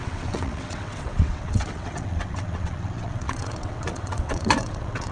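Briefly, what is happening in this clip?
Boat motor idling with a steady low hum, with a few sharp clicks over it.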